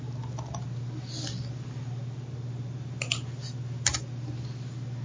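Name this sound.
keyboard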